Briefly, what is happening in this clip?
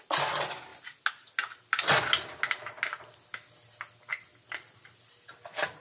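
A spoon stirring spinach soup paste in a stainless-steel saucepan: irregular scraping strokes and light clicks of the spoon against the pot.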